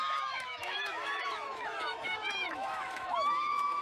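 Sideline spectators shouting and cheering, several voices overlapping as children run a play in flag football. Near the end one voice holds a long call.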